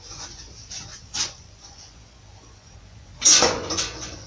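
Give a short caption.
Scattered light clicks and knocks.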